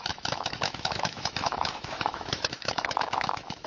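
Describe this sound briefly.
A fast, irregular string of sharp pops and clicks: paintball markers firing during a game, mixed with the jostling of the player moving to cover.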